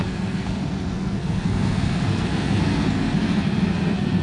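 1976 Jeep J10 Honcho pickup truck driving past, its engine giving a steady low rumble over tyre and road noise.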